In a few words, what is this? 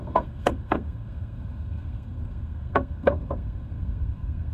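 knocking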